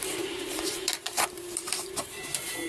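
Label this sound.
lizard feeding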